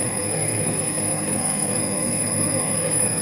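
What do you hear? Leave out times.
Metal lathe running under power in screw-cutting feed, a steady whine with several held tones, as an internal threading tool takes the final spring pass through a 5 tpi Acme thread in a bronze nut.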